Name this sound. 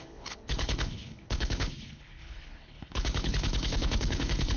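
gunfire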